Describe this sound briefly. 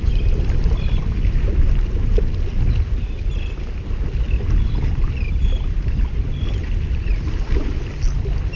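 Steady low rumble of wind and water sloshing on a camera microphone held just above the water, with faint short high chirps scattered throughout.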